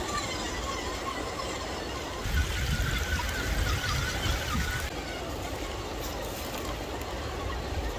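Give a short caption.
Shallow creek water running over stones, with the faint whine of a 1/10-scale RC crawler's electric motor and gears wavering in pitch as it drives through the water.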